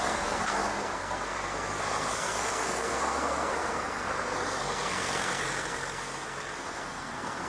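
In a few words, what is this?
level crossing bell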